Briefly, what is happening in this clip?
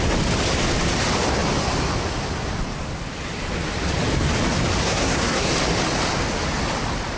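Ocean surf: waves washing in and drawing back.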